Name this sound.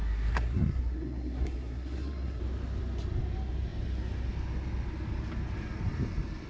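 wind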